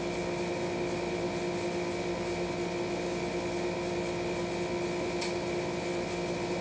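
Steady mechanical hum of background noise in a small room, from a running appliance or fan, with a faint click about five and a half seconds in.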